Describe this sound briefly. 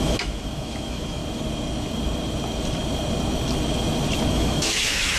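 Noodles boiling in a pan of water: a steady bubbling hiss broken by a few sharp clicks.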